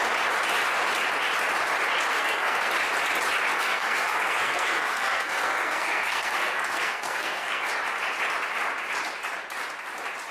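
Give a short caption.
Audience applauding.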